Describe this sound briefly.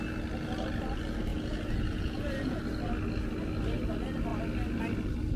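A boat engine running steadily with a constant low hum, with people talking faintly in the background.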